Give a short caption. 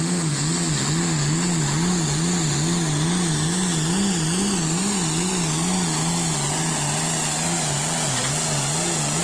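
Turbocharged International Harvester diesel tractor engine running under full load while dragging a pulling sled.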